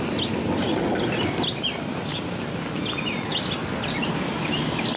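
Birds chirping, many short quick calls, over a steady outdoor background hum; a single sharp click just before the end.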